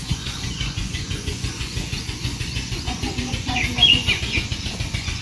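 Outdoor ambience: a steady low rumble with birds chirping faintly, most clearly about three and a half seconds in, and faint voices in the background.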